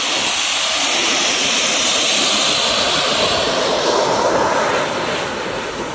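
Jet engine of a go-kart running at full thrust, a loud steady rushing hiss that fades as the kart pulls away near the end.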